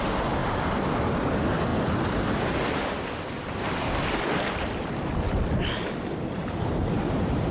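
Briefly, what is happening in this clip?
Ocean surf washing on the beach, swelling louder a couple of times, with wind buffeting the microphone.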